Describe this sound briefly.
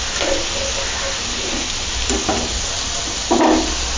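Battered cauliflower deep-frying in hot oil with a steady sizzle. A wire skimmer and spatula lifting the pieces out clink and scrape against the pan at irregular moments.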